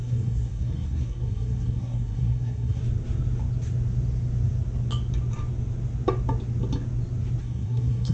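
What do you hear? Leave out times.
Steady low hum throughout.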